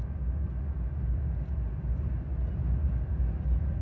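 Norfolk Southern diesel locomotive approaching slowly, its engine a steady low rumble that grows slightly louder, with a few faint ticks.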